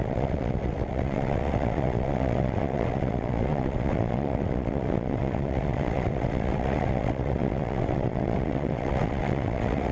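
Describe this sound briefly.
Steady wind rush over the microphone mixed with the engine and road noise of a BMW F800GS motorcycle riding at a constant pace.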